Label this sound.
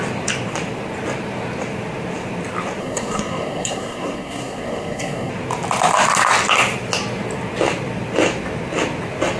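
eating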